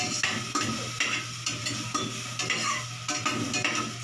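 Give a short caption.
Diced pork sizzling as it fries in a stainless steel pot, with a metal spoon stirring and scraping against the pot in frequent clinks.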